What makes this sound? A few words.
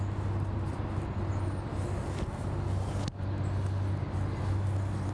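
background rumble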